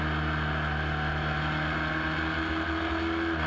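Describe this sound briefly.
Ford Pinto 2.0-litre four-cylinder engine of a Sports 2000 racing car heard from the cockpit, accelerating hard. It climbs in pitch and drops back at each upshift.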